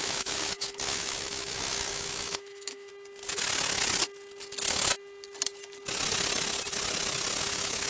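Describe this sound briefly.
Hand-sanding of a wooden model-aircraft tail piece.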